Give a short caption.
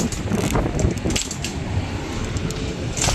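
Wire-basket metal shopping carts rattling and clinking as one is pulled from a row of nested carts, with a run of sharp metallic clinks over a steady low rumble.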